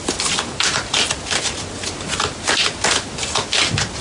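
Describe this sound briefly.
A deck of tarot cards being shuffled by hand, quietly.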